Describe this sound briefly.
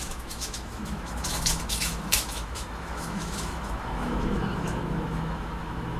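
Trading cards being handled.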